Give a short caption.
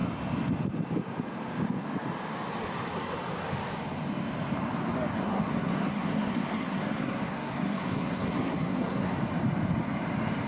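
Jet airliner engines running, a steady drone with a faint high whine above it.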